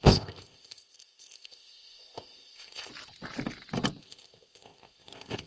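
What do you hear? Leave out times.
A bunch of keys jangling while a key is pushed into and turned in the lock cylinder of an aftermarket outer door handle on an RA Rodeo / RC Colorado ute, testing that the lock works.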